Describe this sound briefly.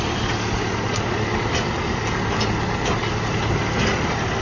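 Massey Ferguson tractor engine running steadily under way, with scattered clanks and rattles over the top.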